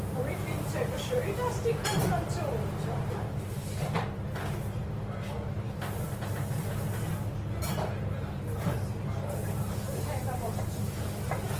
St. Gallen (CH), restaurant kitchen
inside recording, kitchen of restaurant "Zum Goldenen Schäfli" (recommended!).
recorded june 27th, 2008, around 10 p. m.
project: "hasenbrot - a private sound diary"
St. Gallen, Switzerland